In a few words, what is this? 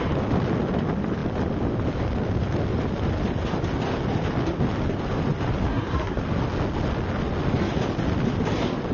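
wind noise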